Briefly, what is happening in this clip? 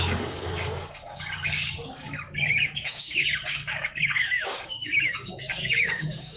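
Budgerigars chirping and chattering: many short, quick chirps and warbles, overlapping and irregular.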